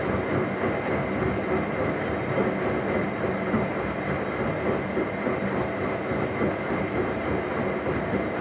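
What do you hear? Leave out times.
Myria MY1506 front-loading washing machine in the wash phase of a 90 °C cotton drum-clean cycle: the drum turns steadily, water and suds slosh against the door glass, and a steady high motor whine runs throughout.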